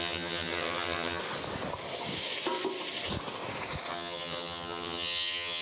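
Boiling water poured slowly onto ghee-roasted semolina in a hot metal kadai, hissing as it steams. Partway through the pouring stops and a ladle stirs the mix, knocking a few times against the pan.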